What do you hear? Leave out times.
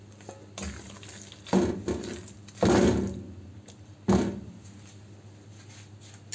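Cooking utensils knocking and scraping against pans as sautéed vegetables are tipped into thick white sauce in a nonstick wok and stirred in. There are about half a dozen separate clatters.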